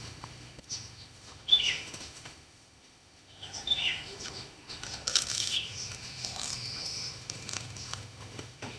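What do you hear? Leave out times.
Small birds chirping repeatedly, short high calls with some downward-sweeping notes, along with a few faint clicks.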